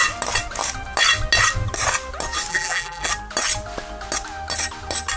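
Metal utensil scraping and knocking against a frying pan as fried tempering is scraped out into batter: a quick, irregular run of clinks and scrapes.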